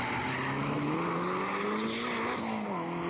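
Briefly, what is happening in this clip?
Mitsubishi Lancer Evo V rally car's turbocharged four-cylinder engine revving hard at full throttle, its pitch climbing and dropping back again and again through gear changes and corners. Tyres skid and squeal as the car slides through the turns.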